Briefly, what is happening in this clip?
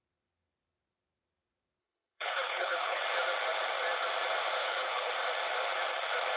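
Scanner receiving narrowband FM on the railway radio channel: the squelch opens on a transmission that carries only static hiss and no speech.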